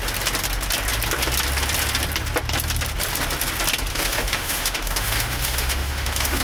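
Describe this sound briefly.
Hail and heavy rain pelting a car's roof and windshield, heard from inside the cabin: a dense, unbroken clatter of small impacts.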